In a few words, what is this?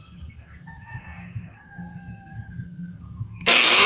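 angle grinder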